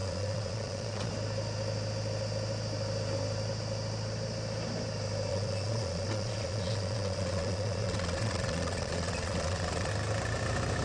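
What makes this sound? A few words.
tractor engine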